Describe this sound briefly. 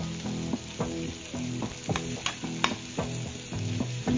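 Sliced potatoes and red onion sizzling in oil in an aluminium frying pan, with a metal spoon stirring and scraping them against the pan in scattered sharp clicks.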